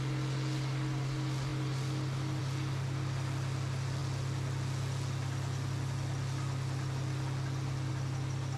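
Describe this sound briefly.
A machine running steadily at one constant pitch: a strong low hum with an even hiss above it.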